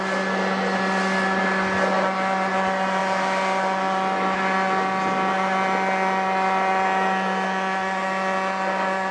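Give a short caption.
Electric leaf blower running steadily at full power: a constant motor whine over a loud rush of air, blowing dust out of an open server case. It is heard right at the blower's body.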